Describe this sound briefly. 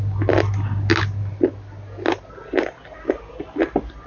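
Close-up crunching and chewing of a hard black item dipped in water: many sharp, irregular crunches as it is bitten and chewed.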